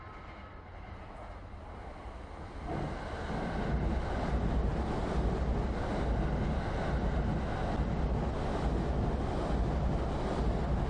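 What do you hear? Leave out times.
E657 series electric express train passing through a station platform at speed without stopping.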